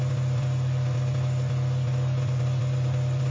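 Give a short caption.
Metal lathe running with a steady low electric-motor hum while a carbide tool takes a pass along a spinning 12L14 steel test bar.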